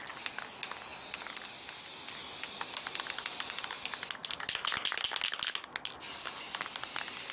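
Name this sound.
spray paint can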